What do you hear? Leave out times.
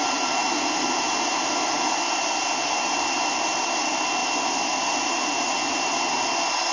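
Handheld hair dryer blowing, a steady whine over rushing air.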